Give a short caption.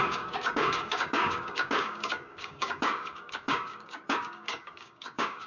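A seized piston in a Studebaker Commander inline-six block being forced down its cylinder under a press, through a brass pipe and steel bar.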